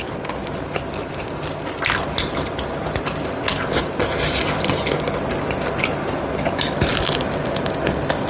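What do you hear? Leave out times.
Close-miked biting and chewing of sauce-glazed fried chicken, with irregular sharp crunches from the fried coating throughout.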